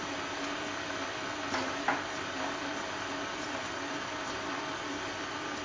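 KitchenAid Artisan tilt-head stand mixer running steadily, its flat beater turning through a runny batter of melted butter, sugar, eggs and vanilla. The motor gives a constant hum. Two short clicks come a little over a second in.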